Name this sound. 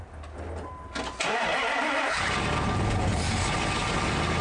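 truck engine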